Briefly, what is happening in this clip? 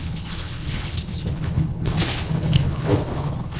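Plastic packet crinkling and rustling in irregular crackles as it is handled.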